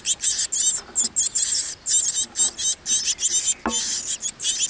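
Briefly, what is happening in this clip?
Great tit nestlings begging: a few scattered high chirps.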